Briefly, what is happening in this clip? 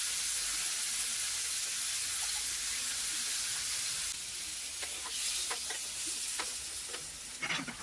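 Stuffed squid sizzling in hot oil in a frying pan, a steady hiss.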